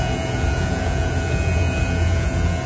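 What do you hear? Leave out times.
Boom lift's drive and hydraulics running with a steady, even hum as the basket is lowered.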